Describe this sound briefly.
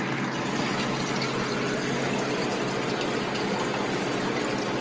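Water trickling and splashing steadily as it circulates through a saltwater reef aquarium, with a low steady hum underneath.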